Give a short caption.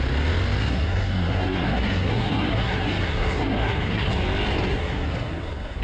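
Off-road motorcycle engine running and revving up and down as the bike rides over rough, grassy ground, its pitch rising and falling with the throttle, with rushing noise over the engine.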